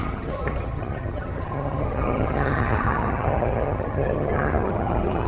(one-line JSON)
{"title": "Ascoli Piceno AP, Italia - wld - in the chiostro", "date": "2013-07-18 18:07:00", "description": "in the cloister of the Palace of the Captains, the town hall of the city\nEdirol R-09HR", "latitude": "42.85", "longitude": "13.58", "altitude": "162", "timezone": "Europe/Rome"}